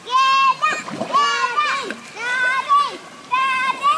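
A child's high voice calling out in drawn-out shouts, four times, about a second apart.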